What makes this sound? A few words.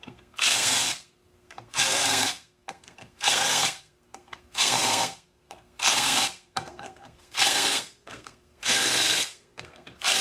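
drill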